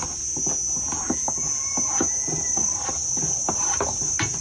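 Thick batter being stirred with a spatula in a stainless-steel bowl: irregular soft scrapes and taps, mixing until the palm sugar dissolves. Insects chirr steadily and high-pitched underneath.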